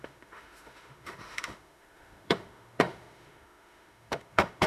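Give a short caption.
Sharp plastic clicks and knocks as a washer fluid reservoir and its grommets are pushed and worked into place inside a car's wheel well.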